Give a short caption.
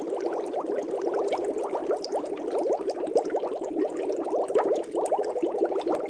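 Steady bubbling water, a dense, even stream of small bubbles.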